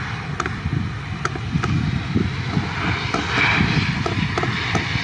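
Jet engines of an Airbus A319 running as it rolls along the runway, a hiss that swells about three seconds in. Wind rumbles on the microphone, with scattered sharp clicks.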